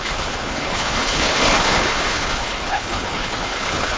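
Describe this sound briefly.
Small waves breaking and washing up a sandy beach.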